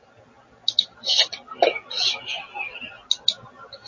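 Computer mouse button clicks: two quick pairs of sharp clicks, about a second in and again about three and a half seconds in, with faint, softer noises between them.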